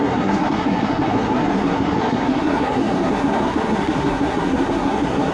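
Darjeeling Himalayan Railway narrow-gauge diesel locomotive passing slowly with two coaches, its diesel engine running in a steady drone with a fast pulse.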